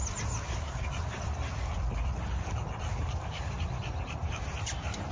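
A bully puppy panting and snuffling as it plays in the grass, over a steady low rumble, with a few faint high chirps near the start.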